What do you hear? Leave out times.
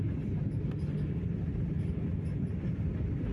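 Steady low rumble inside a jet airliner's cabin: engine and airflow noise as the plane comes in to Bali.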